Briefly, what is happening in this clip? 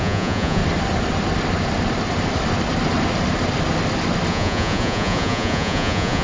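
John Deere S780 combine running steadily: a constant diesel engine drone with steady machinery hum and a high hiss, no revving or change in load.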